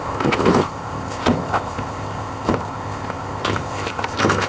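Scattered plastic clicks and knocks as a funnel is seated in an engine's oil filler neck and the cap is twisted off a plastic jug of motor oil, over a steady low hum.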